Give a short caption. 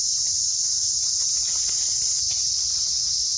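A dense insect chorus: a loud, steady, high-pitched drone without a break, with a few brief faint rustles over it.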